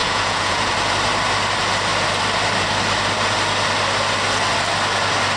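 Steady room noise with a low hum, like a café's air conditioning, and one light clink of metal cutlery against a ceramic plate just after the start.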